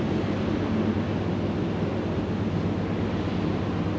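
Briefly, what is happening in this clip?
A British Rail Class 33 diesel locomotive's engine running in a station.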